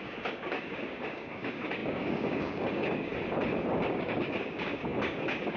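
Passenger train running round a curve, heard from an open coach doorway: a steady rush of wheels and wind with irregular clickety-clack clicks as the wheels cross rail joints.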